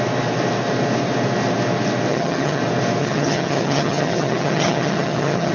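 Steady room noise with a faint hum, like a ventilation fan, and a few faint ticks in the middle.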